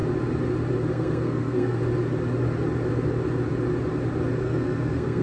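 Steady low machine hum, an even drone that does not change.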